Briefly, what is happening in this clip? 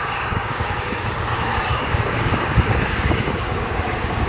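Steady engine and driving noise of a vehicle moving across a harvested field, with a low rumble and a few irregular knocks and rattles.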